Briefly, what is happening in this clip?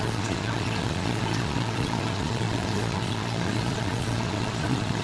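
Reef aquariums' water circulation: a steady trickle and splash of running water over a low, even pump hum.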